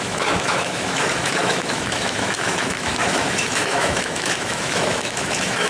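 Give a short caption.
Large hailstones falling in a hailstorm: a dense, steady clatter of impacts with frequent sharp cracks from single stones.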